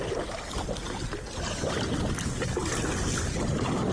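Wind rumbling on the microphone over the splash and drip of kayak paddle strokes in choppy sea water.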